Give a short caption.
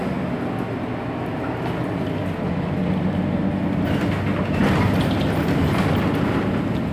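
Mercedes-Benz Citaro bus's OM 457 hLA six-cylinder diesel engine idling steadily while the bus stands at a stop, heard from behind the rear engine bay.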